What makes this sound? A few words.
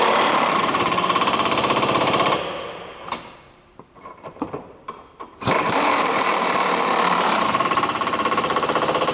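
impact wrench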